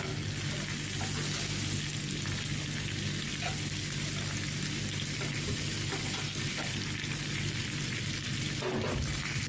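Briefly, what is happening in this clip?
Onion rings, tomato halves and green beans frying on a hot ridged grill pan over a steady low hum.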